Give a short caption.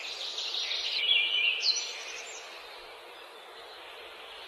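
Small birds chirping and twittering in rapid high calls over a steady hiss.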